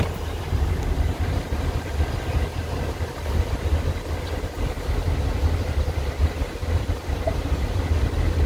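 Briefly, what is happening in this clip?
Ford 6.7-litre Power Stroke diesel V8 idling steadily.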